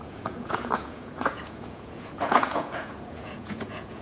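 Plastic lid being pried off a disposable food container: a few light clicks and crinkles of plastic, the loudest about two and a half seconds in.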